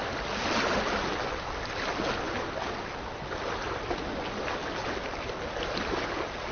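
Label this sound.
flowing water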